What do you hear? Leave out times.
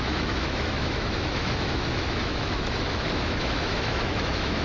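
Wind rushing and buffeting over the microphone of a handlebar-mounted camera on a personal electric vehicle riding steadily along a road.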